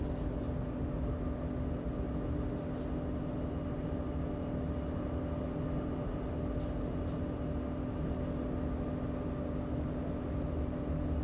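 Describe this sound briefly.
Volvo B7TL double-decker bus's six-cylinder diesel engine and cooling fan running at a steady pitch, heard inside the lower deck: a constant low drone with a steady whine over it.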